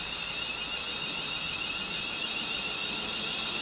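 Class 350 Desiro electric multiple unit running past the platform, a steady high-pitched electric whine over a low rumble from the train.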